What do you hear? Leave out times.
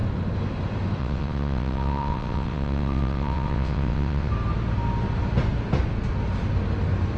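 Hankyu 7000-series electric train running, heard from inside behind the driver's cab.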